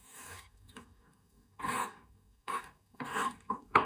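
Kitchen knife slicing fresh jalapeno peppers into thin rings on a plastic cutting board: several short, crisp cutting strokes at irregular intervals, with a sharp tap of the blade on the board at the end.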